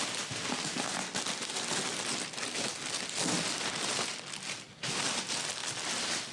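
Clear plastic wrapping crinkling and rustling as it is pulled off a gaming chair's cushion, with a brief lull about four and a half seconds in.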